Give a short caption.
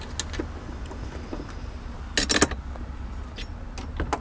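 Cordless power driver backing out the screws of a hybrid battery pack cover, running in a series of short bursts, about ten of them, its motor whine rising and falling with each screw.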